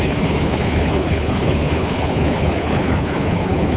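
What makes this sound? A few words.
ambient noise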